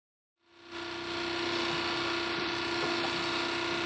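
Industrial sewing machines running steadily: an even mechanical whir with a steady hum. It fades in about half a second in and cuts off abruptly at the end.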